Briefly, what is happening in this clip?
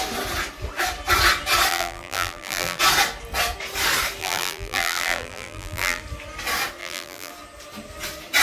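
Shovel and trowel scraping through wet concrete mix on a floor in quick rasping strokes.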